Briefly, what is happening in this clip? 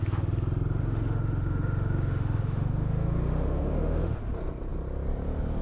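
Motorcycle engine running steadily under way.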